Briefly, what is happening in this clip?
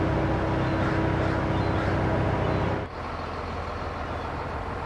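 A boat engine running steadily under a wash of wind and water noise.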